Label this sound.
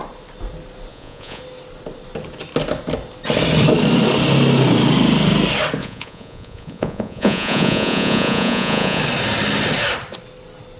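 drill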